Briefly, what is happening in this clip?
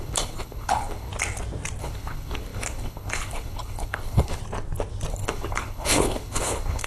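A person chewing and biting into curried prawn, fish and rice eaten by hand, close to the microphone.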